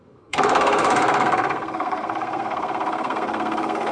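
Electric fuel pump switched on from a toggle box. It starts abruptly about half a second in and runs with a steady buzz, priming the fuel line to build pressure before the car is started.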